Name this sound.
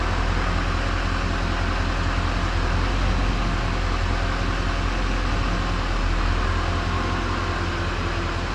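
diesel engine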